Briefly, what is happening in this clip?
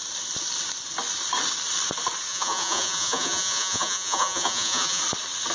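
Chopped onions sizzling in hot oil in a steel pan, stirred with a metal spatula that clicks and scrapes against the pan now and then.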